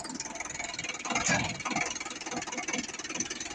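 Preet 6049 tractor's diesel engine running steadily with an even pulsing beat, and one louder thud about a second in.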